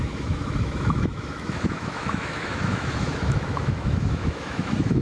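Wind buffeting the microphone, a loud, gusty low rumble.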